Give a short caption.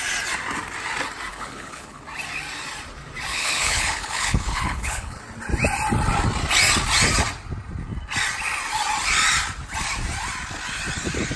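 Electric radio-controlled Arrma Typhon car driving on asphalt: its motor and drivetrain whine rises and falls with the throttle while the tyres hiss and scrabble on the road.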